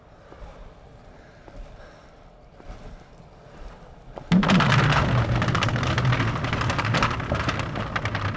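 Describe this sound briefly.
Longboard wheels rolling along a path.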